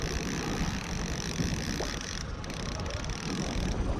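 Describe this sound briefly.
Boat's outboard motor running steadily at trolling speed, mixed with wind noise on the microphone.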